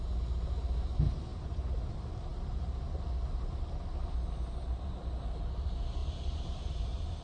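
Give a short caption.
Pressurized air blowing a foam cleaning plug through an emptied coax cable sheath, pushing out leftover fluid: a steady low rumble and hiss.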